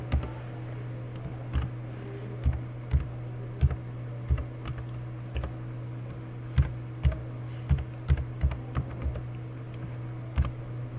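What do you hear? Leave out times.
Typing on a computer keyboard.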